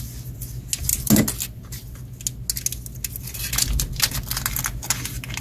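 Light clicks and rustling of small parts being handled on a desk, with one sharper knock about a second in as the metal lock-holder sphere is set down.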